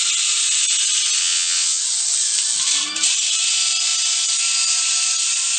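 Corded jigsaw running and cutting across a wooden board, a loud steady saw noise that starts abruptly and breaks off briefly about three seconds in before carrying on.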